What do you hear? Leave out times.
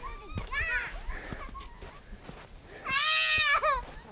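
A young child's high-pitched wavering cry.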